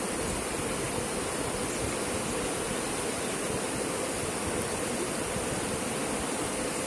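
Shallow river rapids rushing over rocks: a steady, even rush of water.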